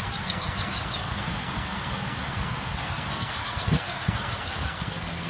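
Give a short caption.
Water trickling steadily between rock slabs, over a low rumble.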